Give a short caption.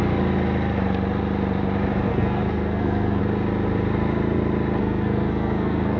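Motorcycle engine running steadily at low speed while riding, heard close from the rider's helmet camera.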